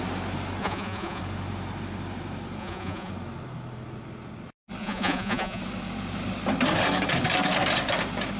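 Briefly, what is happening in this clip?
JCB 3DX backhoe loader's diesel engine running steadily as the machine drives.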